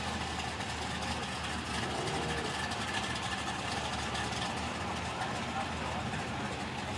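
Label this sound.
race car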